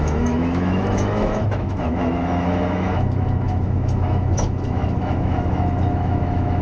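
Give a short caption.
Renault Clio Rally5 rally car's turbocharged 1.3-litre four-cylinder engine, heard from inside the cabin, held at high revs on the throttle for a long stretch.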